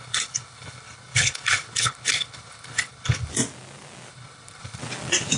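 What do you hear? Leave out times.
A deck of oracle cards being shuffled by hand.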